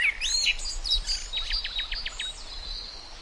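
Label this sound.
songbird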